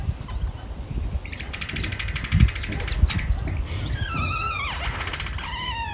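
Birds chirping and singing: a rapid chattering trill about one and a half seconds in, then wavering whistled phrases near the end, over a low rumble.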